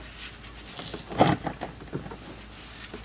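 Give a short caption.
Light clicks and rubs of hands working at a van engine's oil cooler line fitting.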